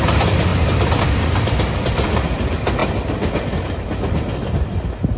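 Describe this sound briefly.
JR Shikoku 2700 series diesel express train passing: a low engine rumble and wheels clacking over rail joints.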